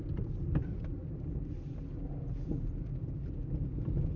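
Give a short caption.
Steady low rumble of a car's engine and tyres while driving along a paved road.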